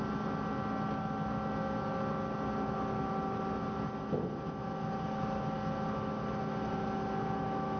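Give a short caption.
Ferry MV Queen of Cumberland's engines and on-board machinery running steadily: a constant drone of several steady tones.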